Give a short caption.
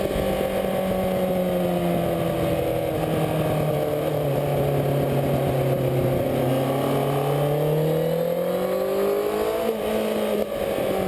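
Sport motorcycle engine heard from an onboard camera at speed on a racetrack, its pitch falling and climbing as the bike slows for corners and accelerates out.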